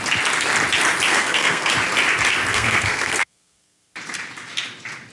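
An audience applauding steadily. The applause stops abruptly a little under three and a half seconds in, and after a brief silence fainter applause returns and dies away.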